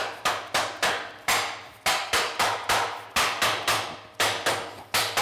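Dead-blow hammer tapping a steel welding-table plate down to seat it in the table's frame: a steady run of sharp blows, about three to four a second, each with a short metallic ring.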